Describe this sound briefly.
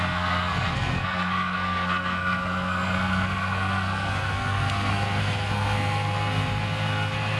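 Caterham Seven race car's engine at full throttle, heard from the open cockpit over wind and road rush.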